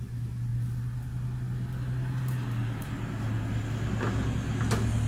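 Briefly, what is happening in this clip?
Silicone spatula pushing shortbread cakes around a non-stick frying pan.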